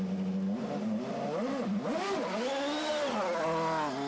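An engine running steadily, then blipped up and down several times in quick revs and given one longer rev before settling back to a steady run.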